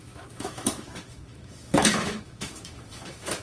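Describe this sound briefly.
A cardboard craft-kit box being handled on a paper-covered table: scattered taps, scrapes and rustles.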